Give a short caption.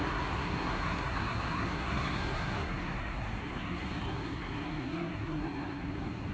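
Diesel engine of a small dump truck running steadily close by, a continuous low rumble.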